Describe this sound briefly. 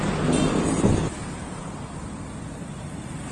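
Road traffic noise with wind on the microphone.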